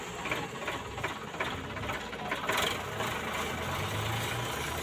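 Tractor diesel engine idling, a steady low hum with a rough clatter over it.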